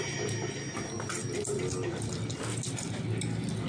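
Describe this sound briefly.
People chewing pizza.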